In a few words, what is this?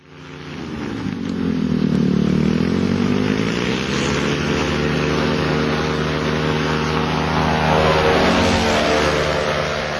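paramotor engine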